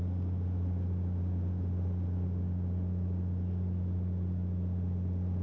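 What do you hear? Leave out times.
Cabin noise of a Bombardier Dash 8 Q400 turboprop in the climb: the Pratt & Whitney PW150A engine and six-blade propeller just outside the window give a loud, steady, deep drone with rushing air noise behind it.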